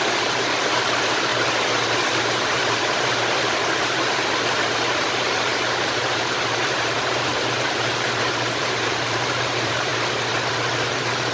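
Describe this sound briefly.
Heavy rain pouring down, a dense steady hiss.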